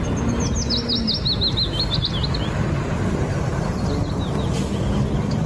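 Car-carrier truck's engine and tyres making a steady low rumble as it drives past. A bird sings a quick run of high chirps over it, from about half a second to nearly three seconds in.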